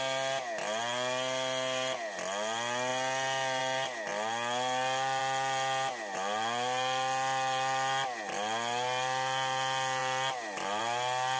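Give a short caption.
Stihl 070 two-stroke chainsaw ripping a log lengthwise under load.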